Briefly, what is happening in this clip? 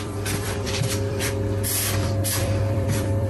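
Silicone spatula stirring dry flour and baking powder in a plastic mixing bowl: irregular soft scrapes and rubs, with two light knocks against the bowl, over a steady low hum.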